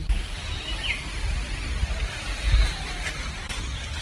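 Outdoor ambience in undergrowth: a low rumble and a faint high hiss, with a single short bird chirp about a second in and a few light clicks near the end.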